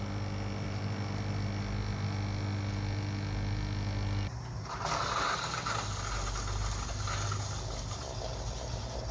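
Tassimo pod coffee machine's pump humming steadily as it pushes coffee through the pod into the glass; about four and a half seconds in, the hum stops and a noisier hiss takes over as the brew runs on.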